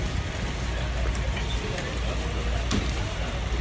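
Low, steady rumble of a phone microphone rubbing and jostling against a denim jacket while walking, with one sharp click about three seconds in.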